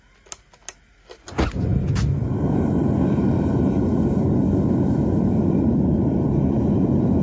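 A long-nosed lighter clicks a few times at the mouth of a hose-fed gas melting furnace, then the burner catches suddenly about one and a half seconds in and runs with a steady loud rumble, heating copper ground plates to melt.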